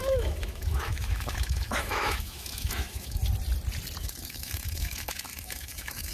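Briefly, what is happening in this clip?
Water from a garden hose running and splashing into muddy soil, a steady trickling splash throughout.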